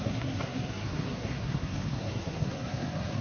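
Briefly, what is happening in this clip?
A steady, low rumble of outdoor background noise.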